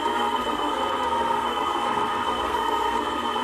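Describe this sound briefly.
Small lathe motor spinning a ring on a mandrel at a constant speed while the ring is sanded and polished by hand; a steady whine that does not change in pitch or level.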